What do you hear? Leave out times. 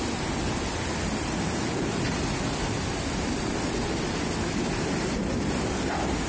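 Slow freight train's wagons rolling through floodwater over the tracks: a steady rushing and sloshing of churned water with a low rumble underneath.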